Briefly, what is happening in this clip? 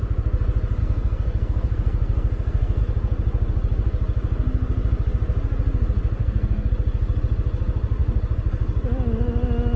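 Yamaha scooter engine idling steadily with a constant low rumble.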